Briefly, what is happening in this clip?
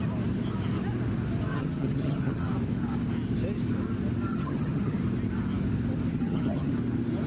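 Steady low drone of a boat's engine heard on board, with background voices chattering.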